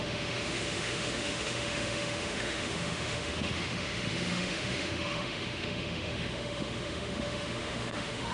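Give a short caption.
Steady, even background hiss of an outdoor town square at night, with a faint steady hum running under it and a few soft clicks.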